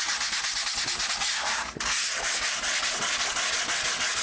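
Sandpaper folded into a hand pad, rubbed back and forth over the fiberglass-and-polyester-resin skin of a model airplane wing: rapid, even rasping strokes, levelling the final resin coat, with a brief pause about two seconds in.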